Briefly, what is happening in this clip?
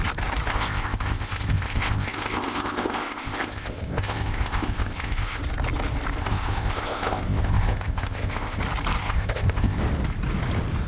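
Mountain bike descending a rocky trail: wind buffeting the microphone as a steady low rumble, with tyres crunching over loose rock and the bike rattling and clacking over bumps.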